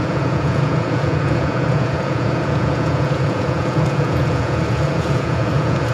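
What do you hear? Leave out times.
Vegetables sizzling in a wok as they are stir-fried, over the steady hum of a kitchen fan.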